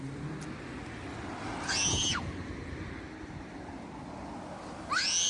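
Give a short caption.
Wind buffeting the microphone, broken by three short, high, arching cries.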